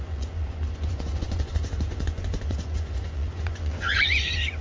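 Blue-and-gold macaw giving a short, wavering squawk about four seconds in, over faint rustling of its feathers being scratched by hand and a steady low hum.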